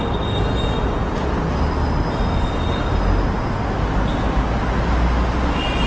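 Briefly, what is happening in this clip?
Steady rumble of busy road traffic, with a few brief high squeals.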